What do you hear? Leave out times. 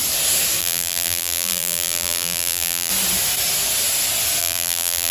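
Compressed-air gravity-feed spray gun spraying clear primer onto a vinyl car seat: three short bursts.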